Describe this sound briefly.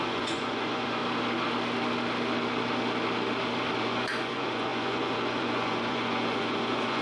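Steady machine hum under a few sharp metallic clicks and clinks as a T-handle chuck key works a lathe's three-jaw chuck to free a turned nylon part.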